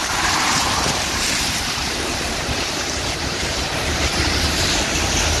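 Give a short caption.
London double-decker buses pulling away and passing close on a wet road: engine and tyre noise with rising and falling drive whines, amid steady street traffic.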